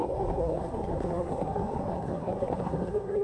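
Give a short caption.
Xiaomi Mijia M365 electric scooter riding on a wet road: the hub motor's whine rises in pitch as it speeds up, holds steady while cruising.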